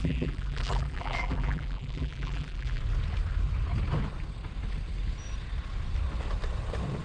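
Wind buffeting the microphone and tyre noise as a bicycle rolls along the road, a steady rumble with a few light knocks and rattles.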